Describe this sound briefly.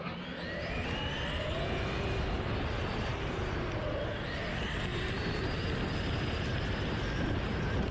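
Large RC monster truck driving at speed, heard from a camera mounted on it: its motor whines up and down in pitch over a steady rumble of tyres and wind, with a couple of brief lulls. At times branches and brush scrape against it as it drives through bushes.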